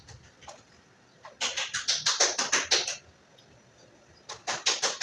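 Two runs of rapid, sharp clicking, each lasting about a second and a half, from a ringneck parrot in its wire cage.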